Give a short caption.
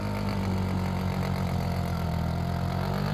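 Side-by-side UTV engine revving hard in long bursts as it struggles to climb through deep snow, easing off between tries.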